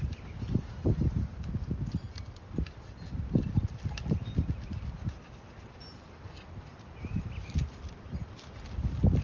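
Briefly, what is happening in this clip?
Hand trowel digging into mulched garden soil: irregular soft thuds and scrapes as soil and wood-chip mulch are dug and pushed aside, with a few sharper clicks.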